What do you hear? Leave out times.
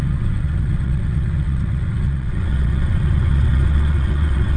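Cirrus SR20's piston engine and propeller heard from inside the cabin, running steadily at low power while taxiing.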